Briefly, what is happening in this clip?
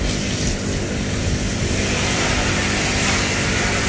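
Water running and splashing as aquarium filter media is rinsed by hand, the hiss swelling and easing, over a steady low hum.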